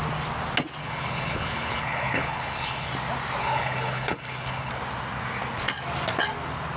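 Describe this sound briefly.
Kick scooters knocking and clacking on concrete ramps.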